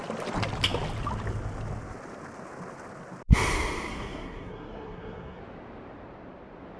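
Water splashing and spattering, with a few sharp droplet ticks. About three and a half seconds in, the sound cuts out for an instant and gives way to a sudden rush of air, like a gust or a blow, that fades into a soft steady hiss.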